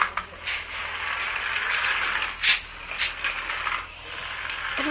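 Remote-control toy JCB excavator's small electric motors and plastic gears whirring, with a few sharp clicks; the whirring fades out around three seconds in.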